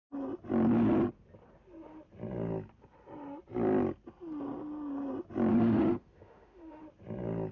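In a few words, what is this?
large animal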